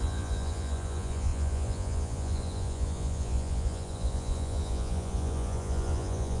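Outdoor ambience in a bamboo grove: a steady low rumble with an even background hiss, and a faint short high trill about two seconds in.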